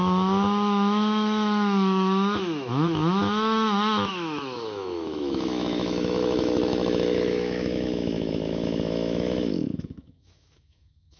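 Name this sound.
chainsaw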